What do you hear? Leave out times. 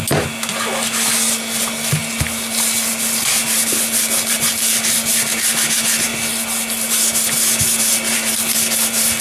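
Hands pressing and rubbing a smartphone's glass back cover down onto its adhesive to seal it, with a few sharp clicks and taps as the phone is handled.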